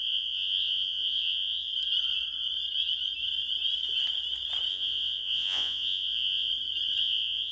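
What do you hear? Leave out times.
A dense, steady chorus of spring peepers, many high peeps overlapping into one continuous shrill ring.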